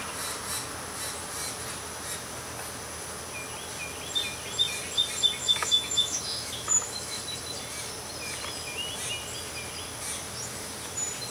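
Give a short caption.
Outdoor nature ambience: small birds chirping and calling on and off over a steady background hiss and a low hum.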